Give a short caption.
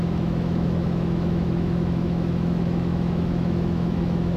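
Hummel Ultracruiser's engine droning steadily in flight, heard from the cockpit.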